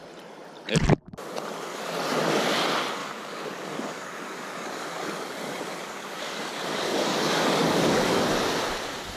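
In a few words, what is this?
ocean waves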